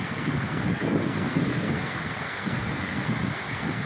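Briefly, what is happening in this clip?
Steady rushing of Tortum Waterfall's falling water.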